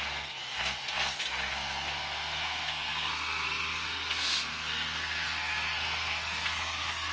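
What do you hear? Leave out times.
International Harvester tractor's diesel engine working hard while clearing brush.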